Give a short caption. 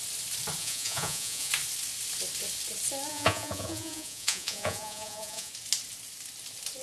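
Fatty meat and sliced onions sizzling in oil in a frying pan, with wooden chopsticks clicking and scraping against the pan as they are stirred.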